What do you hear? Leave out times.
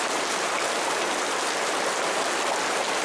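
Heavy rain falling steadily: an even hiss with faint scattered drop ticks.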